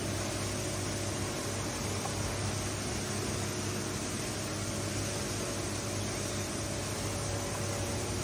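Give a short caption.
Industrial shredder (silage/straw shredder) running steadily with a constant hum and drone and no knocks or grinding.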